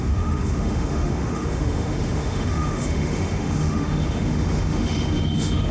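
Wind buffeting the phone's microphone in the open air high up, a steady, unsteady-edged low rumble.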